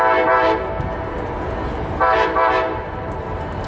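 Horn of an approaching Capitol Corridor passenger train's locomotive, sounded twice about two seconds apart, each sounding with a brief dip in the middle, over a steady low rumble.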